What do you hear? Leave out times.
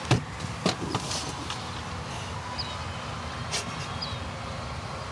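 Golf cart driving across a fairway: a steady low rumble of the cart moving over the grass.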